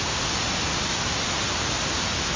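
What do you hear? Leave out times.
A wide river waterfall pouring over rock ledges: a steady, loud rush of falling water.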